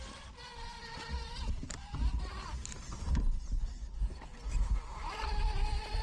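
Electric motor and gear drive of a scale RC rock crawler whining as it climbs over rocks, the pitch rising and falling with the throttle. Low thuds and knocks run under it, with a sharp knock about three seconds in.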